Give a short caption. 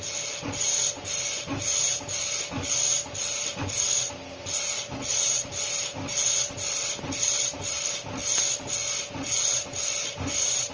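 Home-built pen plotter moving its pen back and forth across paper to fill in a solid area.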